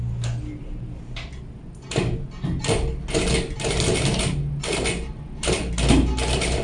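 Industrial sewing machine stitching through folded silk in short runs, starting and stopping several times from about two seconds in, with faint clicks before it starts.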